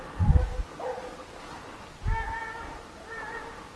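Scent hounds baying, repeated drawn-out calls given as they run a fox's trail. Low thuds on the microphone about half a second and two seconds in.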